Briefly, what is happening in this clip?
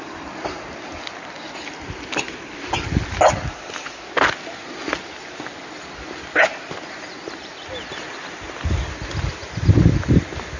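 A dog barking.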